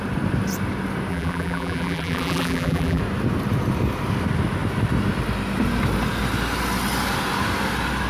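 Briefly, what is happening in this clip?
Road noise heard from inside a moving car.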